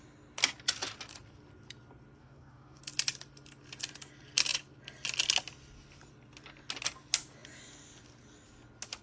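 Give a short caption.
Hands working vinyl decal pieces and transfer tape onto a hard clear acrylic water bottle: irregular clusters of small clicks, taps and crinkles from fingernails, tape and plastic. A faint steady hum runs underneath.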